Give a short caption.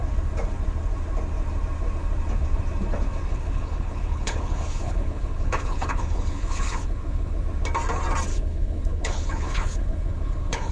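Metal spoon stirring liquid in a stainless steel pot, with light clinks and a few short scrapes against the pot, over a steady low hum.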